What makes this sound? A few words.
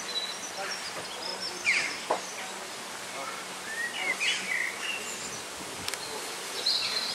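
birds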